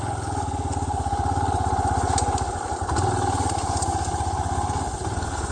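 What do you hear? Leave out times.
Motorcycle engine running as the bike rides along a dirt trail. Its sound drops and picks up again several times.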